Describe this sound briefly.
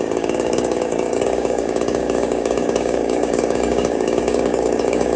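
Ported Neotec NH872 two-stroke chainsaw, a 372-platform saw, running steadily at an even speed on its first start after assembly, on carburetor settings that were never touched.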